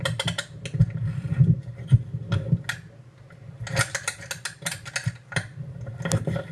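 Irregular clicks, knocks and rattles of the camera being handled and moved about, over a steady low hum.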